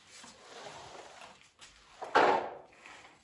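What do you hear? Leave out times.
Wet mop head on a long pole scrubbing a rough stucco wall, a rubbing scrape in irregular strokes, now and then louder. The wall is being washed down with water to clear off sanding dust.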